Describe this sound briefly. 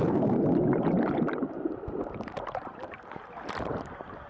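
Seawater splashing and gurgling around a swimmer's camera at the surface.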